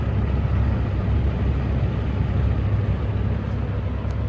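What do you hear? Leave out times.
Box fan running steadily at speed, its shaded-pole motor driving the blade set: a continuous rush of air over a low hum.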